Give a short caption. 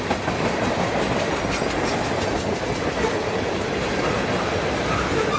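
Freight train tank cars rolling past close by: a steady rumble of steel wheels on rail, with scattered clicks as the wheels pass over rail joints.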